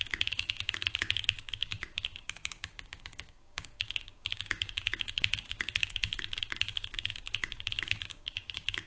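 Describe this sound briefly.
Continuous fast typing on a plateless 7v custom mechanical keyboard with lubed, filmed Cobalt POM linear switches and GMK doubleshot ABS keycaps.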